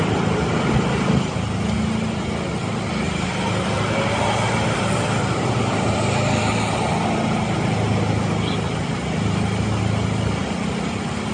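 A steady low mechanical hum with a constant pitch, like an engine running.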